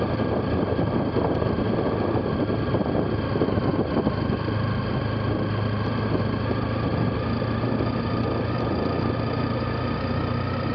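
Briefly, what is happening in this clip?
Motorcycle engine running steadily at low speed, pulling uphill in a low gear, heard from a camera mounted on the bike, with rough road noise from riding over cobblestones.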